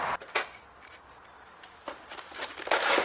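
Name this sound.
footsteps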